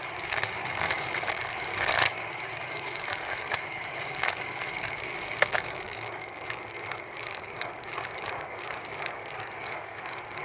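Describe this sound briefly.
Riding noise picked up by a camera mounted on a road bike: a steady rush of wind on the microphone and tyre noise on asphalt, with irregular clicks and knocks as the bike and mount jolt over the road surface.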